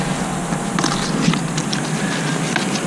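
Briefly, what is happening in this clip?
A few short, sharp snaps as the top flowers are pinched off a pepper plant by hand.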